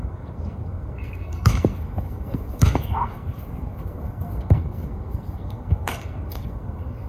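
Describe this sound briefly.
A volleyball being struck by players' hands and forearms during a rally.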